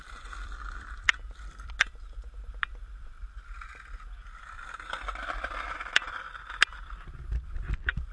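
Skateboard wheels rolling over rough asphalt, a steady gritty rumble, with several sharp clacks of the board spread through it.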